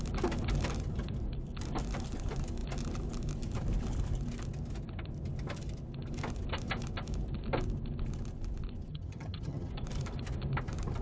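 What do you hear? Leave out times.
Loose gravel pelting the underbody and wheel wells of a stock 2012 Mazda 3 as it drives fast on a gravel road, a dense, rain-like patter of stone hits over a steady tyre and road rumble, heard from inside the cabin.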